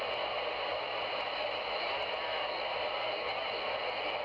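Steady loud static hiss from a CRE 8900 CB radio's speaker on channel 22, with the receiver open and no voice coming through between transmissions.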